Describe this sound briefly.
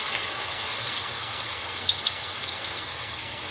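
Marinated chicken pieces sizzling in hot ghee and vanaspati in a wok as they are dropped in by hand.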